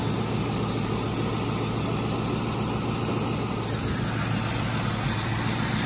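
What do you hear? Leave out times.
Ford Mustang's 4.6-litre V8 idling steadily.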